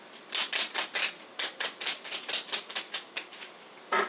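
A deck of tarot cards being shuffled by hand: a quick run of crisp card slaps, about five a second, starting about half a second in.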